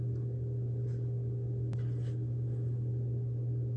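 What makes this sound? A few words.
spray bottle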